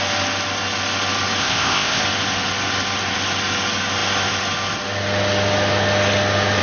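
Engine of a tractor-mounted ice-blowing hail simulator running steadily. It gets louder about five seconds in.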